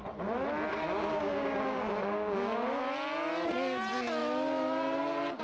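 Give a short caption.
Two sport motorcycles held at high revs on the drag strip start line.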